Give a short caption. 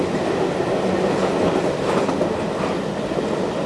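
Excursion train car rolling along the track at speed, heard from on board: a steady rumble of wheels on rail.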